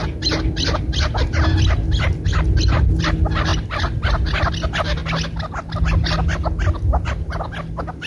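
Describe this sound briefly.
Chukar partridges calling: long runs of rapid, clucking chuk notes that ease off briefly and pick up again, over a low hum that comes and goes.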